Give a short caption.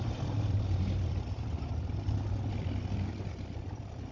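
Quad bike engine running steadily as it is ridden.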